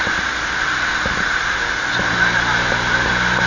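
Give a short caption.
Engine of the open-sided passenger vehicle running as it drives, heard muffled through the camera's closed waterproof case.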